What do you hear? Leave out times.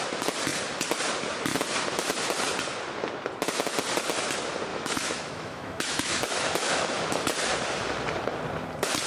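Fireworks display: a dense, unbroken run of bangs and crackles as many fireworks go off in quick succession.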